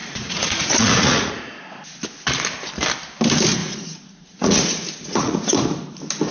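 Old Yamaha snowmobile's chassis and rear suspension thumping and rattling as a person steps onto the running board and bounces his weight on it, about once a second, testing the suspension springs just set tighter.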